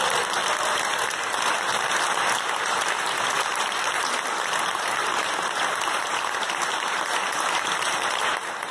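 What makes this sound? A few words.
applause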